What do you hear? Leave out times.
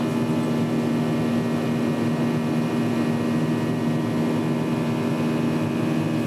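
Cabin noise of a Boeing 737-800 in flight: the steady drone of its CFM56 turbofan engines with several low hums and the rush of air along the fuselage, heard from a window seat.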